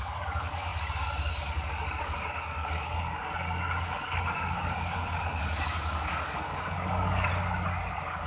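Diesel engines of crawler bulldozers and dump trucks working across an earthmoving site, a steady low rumble.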